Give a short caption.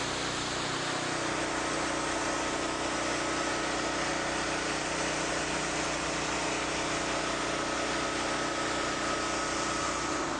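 Gas pressure washer running under load: its Honda GX390 single-cylinder engine drives a Cat triplex pump at a steady speed, under the hiss of the high-pressure water jet striking concrete and a garage door.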